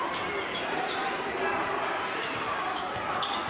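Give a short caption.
A basketball bouncing on a hardwood gym floor, a few separate thuds, over the steady chatter and shouting of a crowd, echoing in a large gym.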